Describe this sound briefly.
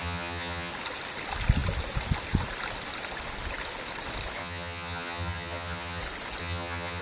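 Small mountain brook trickling over stones, a steady faint hiss.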